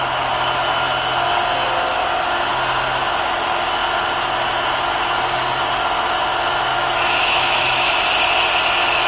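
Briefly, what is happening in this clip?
SA133 diesel railcar running at a standstill with a steady engine hum.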